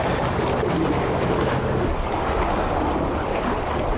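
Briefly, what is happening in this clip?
Seawater washing and lapping among concrete tetrapods, a steady rushing wash.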